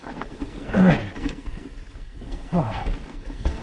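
A mountain biker grunting twice with effort, about a second in and just before three seconds, each a short vocal sound falling in pitch, over the low rumble and knocks of the bike rolling down rough trail.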